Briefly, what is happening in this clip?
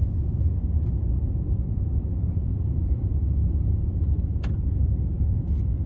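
Steady low rumble of engine and airflow noise inside a jet airliner's cabin, the plane descending on approach to land.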